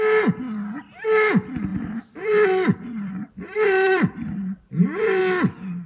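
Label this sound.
animal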